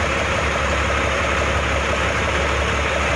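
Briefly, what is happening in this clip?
Heavy military vehicle engines idling steadily with a deep low hum.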